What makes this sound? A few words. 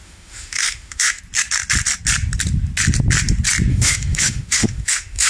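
spice grinder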